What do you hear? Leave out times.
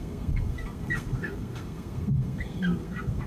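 Cockatoo making a string of soft clicks and short squeaky chirps, mixed with a few low thumps.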